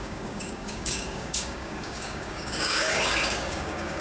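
Solomon Island eclectus parrot moving about on top of its metal cage: a few sharp clicks against the bars, the sharpest about one and a half seconds in, then a brief rustle about three seconds in.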